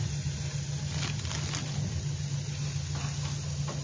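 Chops sizzling on the hot grate of a gas barbecue grill as they are laid on, with a few light clicks about one and a half seconds in, over a steady low hum.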